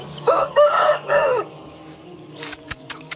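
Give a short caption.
Chicks peeping continually.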